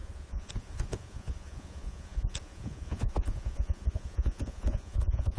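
Computer keyboard being typed on: irregular key clicks with dull low thuds, and a quicker run of keystrokes about four and a half seconds in.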